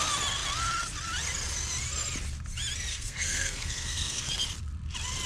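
Axial Capra UTB18 RC crawler's electric motor and gears whining, the pitch wavering and rising and falling with the throttle, as the truck crawls over pine needles and leaves.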